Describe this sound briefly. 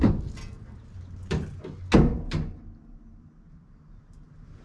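Irregular knocks and thumps inside a truck's box body, a dozen or so sharp ones spread unevenly.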